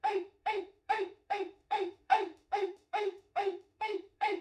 Sound effects > Human sounds and actions
Alien - Cheer 10 Ay
Alien / Weird / Other worldly or fake-culture like applauses. I should have stuck to one kind of either bops or chicks or "ayayayay" rather than making multiple different kinds, the result would have been more convincing. Also only 13 different takes is a little cheesy. I find those applause type things need around 20-30. A series of me recording multiple takes in a medium sized bedroom to fake a crowd. Clapping/talking and more original applause types, at different positions in the room. Recorded with a Rode NT5 XY pair (next to the wall) and a Tascam FR-AV2. Kind of cringe by itself and unprocessed. But with multiple takes mixed it can fake a crowd. You will find most of the takes in the pack.
original, solo-crowd, person, experimental, individual, NT5, XY, weird, applause, single, Alien, alternate, Tascam, indoor, Rode, FR-AV2